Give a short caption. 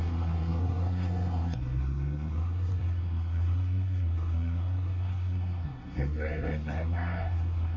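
Diesel engine of a grapple skidder running under load while it works logs, its pitch dipping and rising a few times as the throttle is worked.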